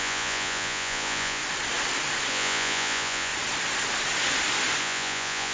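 Heavy tropical rainstorm with strong wind: a steady, dense hiss of pouring rain, swelling slightly about three and a half to four and a half seconds in.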